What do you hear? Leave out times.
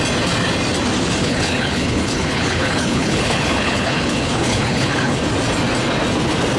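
Freight train rolling past, its car wheels clattering steadily over the rail joints.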